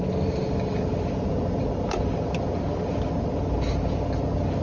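Steady low hum of a car idling, heard from inside the cabin, with one sharp click about two seconds in.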